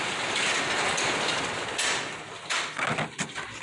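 Hand handling of carded toy-car packages, cardboard backing with plastic blisters, rustling as they are moved and set down on a table, with a sharp click about two seconds in and a few more clicks around three seconds.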